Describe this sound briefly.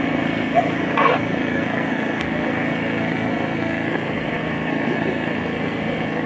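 A steady engine-like drone runs throughout.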